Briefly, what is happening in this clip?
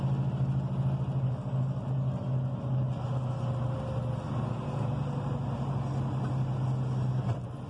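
Steady engine drone and road noise inside the cab of a truck cruising down the highway.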